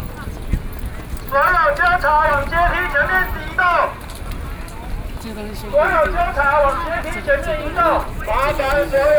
A group of young people through a network awareness, Nearly six million people participated in the call for protest march, Taiwan's well-known writers and directors involved in protests and speeches, Binaural recordings, Sony PCM D50 + Soundman OKM II